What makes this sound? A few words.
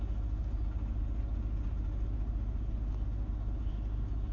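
rumble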